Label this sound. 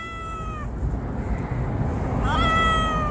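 cat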